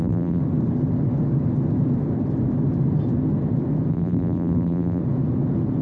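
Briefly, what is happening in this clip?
Steady cabin drone of a jet airliner at cruise, engine and airflow noise with a low hum, heard from inside the cabin.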